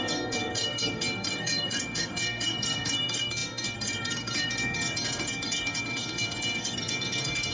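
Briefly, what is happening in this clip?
Locomotive horn sounding three blasts for the grade crossing.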